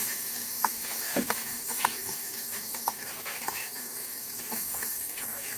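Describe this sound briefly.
Beef short ribs sizzling as they sear in hot oil in an electric pressure cooker's stainless pot on sauté.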